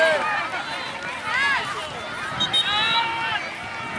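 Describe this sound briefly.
Many voices of spectators and players calling and talking at once across an outdoor soccer field, none of them clear.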